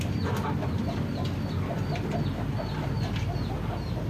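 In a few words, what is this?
chicken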